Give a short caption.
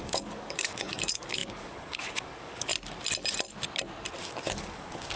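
Metal parts of a leaf spring stabilizer clicking and clinking as they are handled: its locking pin is pulled out and the plates knock together as the bracket is swung. The clicks come irregularly, many of them short and sharp.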